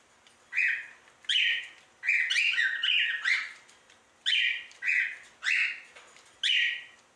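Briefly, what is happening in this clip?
A budgerigar giving short, loud chirps.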